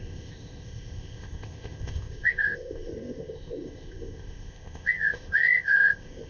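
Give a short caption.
Pouter pigeon cooing in low, murmuring stretches.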